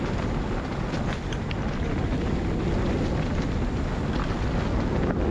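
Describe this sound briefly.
Wind buffeting the microphone over the rolling rumble and rattle of a mountain bike riding down a dirt singletrack, with a few sharp knocks in the later part.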